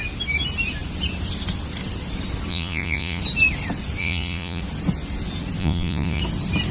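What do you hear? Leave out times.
Small songbirds chirping and twittering on and off, over a low steady background rumble.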